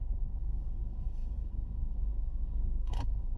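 Low, steady rumble of a car's engine and running gear heard from inside the cabin as the car rolls slowly, with a brief hiss about three seconds in.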